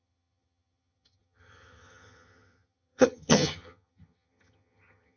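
A man sneezes once, loudly, about three seconds in, after a breathy in-breath.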